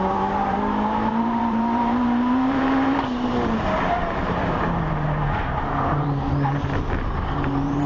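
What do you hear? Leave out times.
Audi TT race car's engine heard from inside the cabin, driven hard round the circuit: the pitch climbs under acceleration and drops sharply at gearshifts and under braking, several times over. A faint high whine rises and falls with the revs.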